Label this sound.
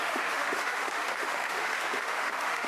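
applause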